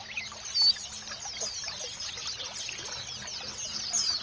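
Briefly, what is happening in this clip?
A flock of white-eyes (pleci, Zosterops) chirping and twittering together, many rapid high chirps overlapping without pause, over a steady trickle of running water.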